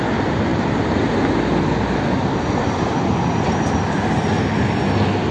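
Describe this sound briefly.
Steady outdoor background noise: a continuous low rumble with no distinct events or changes.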